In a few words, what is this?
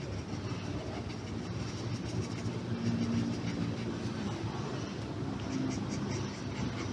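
paintbrush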